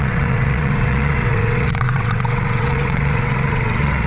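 Wood splitter's small engine running steadily, with a short burst of sharp cracking about two seconds in as the splitter's wedge breaks through a battery.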